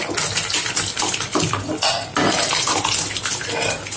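A metal spoon scraping and knocking against a steel pressure cooker pot as thick cooked dal is tipped out into a pan of sambar, with soft wet splats as it lands. Irregular clinks and scrapes, the sharpest knocks about two seconds in.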